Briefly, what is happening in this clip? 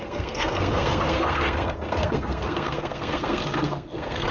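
A long wooden bread peel scraping and knocking against the floor of a wood-fired oven as rolls are slid in to bake.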